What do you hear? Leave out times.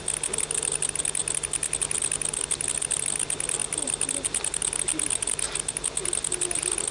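Insects stridulating in the open.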